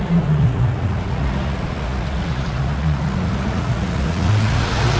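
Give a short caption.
Small waves washing on a sandy shore.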